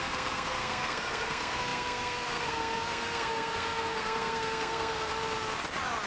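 AEG SB 500 RE corded impact drill boring into softwood with a spade bit. The motor runs with a steady whine under load that sags slightly in pitch as the bit bites. Near the end it picks up speed briefly as the bit comes free, then is switched off and whines down.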